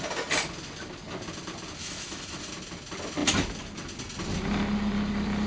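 A few knocks and clicks, then a sharp click about three and a half seconds in, after which the boat's engine starts and runs with a steady hum that rises slightly in pitch. This is an engine with a fault that makes it die off when throttled.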